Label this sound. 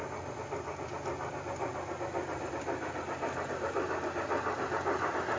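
model train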